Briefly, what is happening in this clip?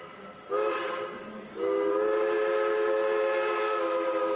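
Steam locomotive chime whistle, several notes sounding together, blowing the grade-crossing signal.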